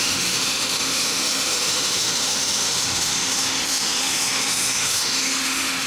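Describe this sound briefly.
A power tool running steadily and cutting into the wood of a duối (Streblus asper) bonsai stock.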